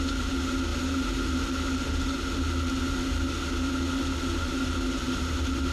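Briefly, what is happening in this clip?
Heavy rainstorm: a steady hiss of downpour with a low, fluctuating rumble of wind on the microphone.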